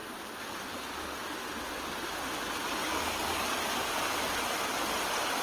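Flowing water rushing steadily, growing slightly louder, then cutting off suddenly near the end.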